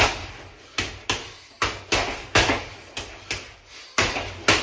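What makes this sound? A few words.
punching bag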